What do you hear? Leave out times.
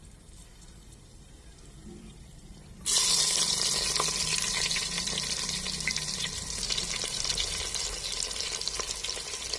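Sliced onions and spices frying in hot oil in a clay pot, stirred with a metal slotted spatula.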